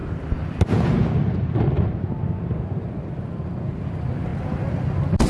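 Aerial sky-shot firework shell bursting with a sharp bang about half a second in, followed by a loud rushing rumble as the break spreads. A second loud bang comes near the end, over a steady low rumble.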